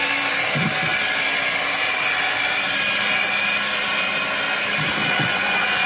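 Waring electric hand mixer running steadily, its beaters whipping stiff egg whites in a stainless steel bowl while egg yolks are poured in and beaten through for an egg batter.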